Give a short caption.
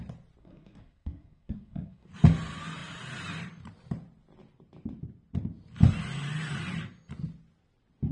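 Cordless drill-driver driving screws through a metal patch plate into its sealant bed, one screw after another.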